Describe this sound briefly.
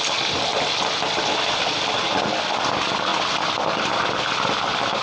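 Chicken feet deep-frying in very hot oil in a wok.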